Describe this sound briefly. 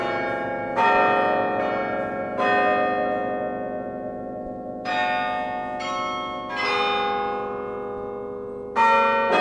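The Laura Spelman Rockefeller Memorial Carillon's bells are played from the hand keyboard, struck in quick succession so that many bells ring over one another.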